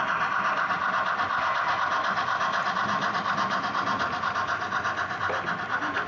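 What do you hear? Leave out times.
Bachmann model 2-6-0 Mogul steam locomotive and its red passenger cars running on the layout's track with a fast, even rhythm.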